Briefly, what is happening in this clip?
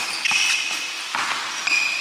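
Basketball dribbled hard on a hardwood gym floor in quick, uneven bounces, with several short high squeaks of sneakers on the hardwood between them.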